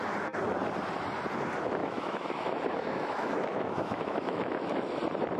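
Steady wind noise rushing and buffeting over the camera microphone, loud and even throughout.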